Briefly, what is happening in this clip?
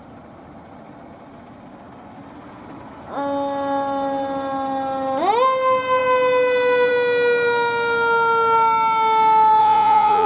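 Fire engine siren.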